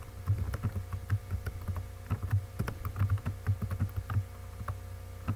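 Computer keyboard typing: a run of irregular keystrokes that thins out near the end.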